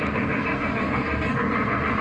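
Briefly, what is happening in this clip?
A Lionel O-gauge model freight train, drawn by a K4 4-6-2 steam locomotive, running steadily along its track: a continuous rumble with a fast, even rhythmic clatter.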